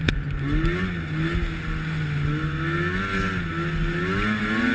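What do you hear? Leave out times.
Arctic Cat snowmobile engine running under way, its pitch rising and falling again and again with the throttle, over a steady hiss.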